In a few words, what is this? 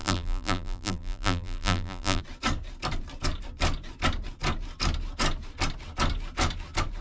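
handsaw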